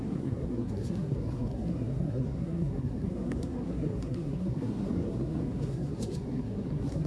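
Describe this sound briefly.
Steady low drone of an Airbus A320-214 cabin on approach: the CFM56 engines and rushing airflow heard from inside the passenger cabin.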